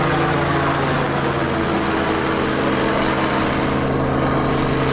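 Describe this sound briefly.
Small two-bladed helicopter flying close by with a steady rotor and engine sound.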